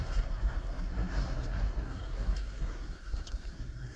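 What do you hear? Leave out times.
Water splashing and lapping around a moving sea kayak's hull, with a steady low rumble of wind buffeting the deck-mounted camera's microphone and many small sharp splashes throughout.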